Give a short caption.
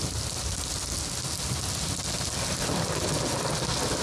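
Thunderstorm: steady heavy rain with rolling thunder.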